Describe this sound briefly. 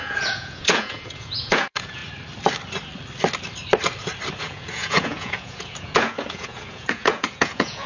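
A blade chopping through roasted pig head on a chopping board.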